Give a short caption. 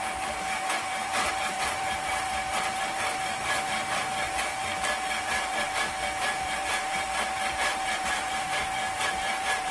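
Homemade motor-driven power hacksaw cutting through a square metal tube, its electric motor running with a steady whine under the scraping of the reciprocating blade.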